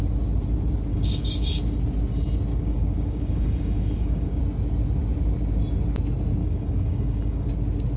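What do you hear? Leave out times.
Steady low rumble heard inside a car's cabin while it waits in traffic at a junction.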